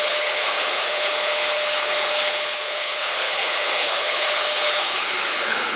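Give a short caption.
Upright vacuum cleaner's motor, overvolted on 240 volts, running with a loud, steady whine.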